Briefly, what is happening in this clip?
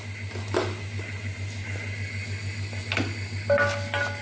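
Stainless steel pot of cut onion and garlic on the stove, with scattered clicks and light metallic knocks from the pot over a steady low hum. A few knocks ring briefly.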